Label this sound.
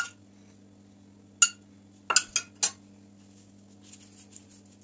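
spoon and saucepan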